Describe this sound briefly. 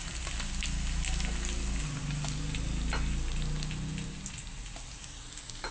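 Hot oil sizzling faintly in a paniyaram pan as cooked paniyarams are lifted out, with scattered light clicks and taps from the utensil against the pan and a steel plate.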